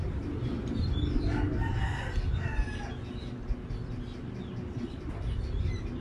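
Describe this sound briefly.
Closed-mouth chewing of soft ham.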